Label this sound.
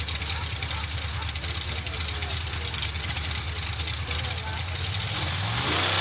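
truck engine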